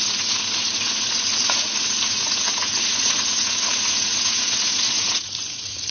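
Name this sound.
frying food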